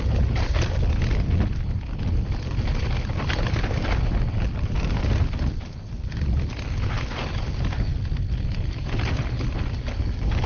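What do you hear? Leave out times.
Wind buffeting a chest-mounted action camera's microphone during a fast mountain-bike descent, over the constant rattling and knocking of the bike on a rough, chunky trail.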